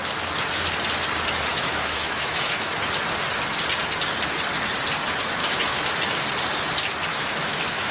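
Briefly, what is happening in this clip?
Steady rain on a tin roof and gutter, with many individual drops tapping sharply over an even hiss.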